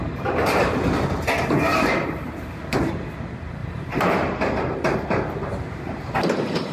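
A new sheet-metal Chevy Silverado bedside panel being slid and bumped into position against the truck bed, with scraping and clunking of metal on metal. There is a sharp knock about three and a half seconds in.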